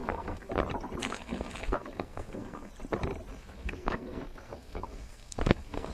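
Water splashing and knocking against a small boat's hull, in irregular short strokes over a low rumble.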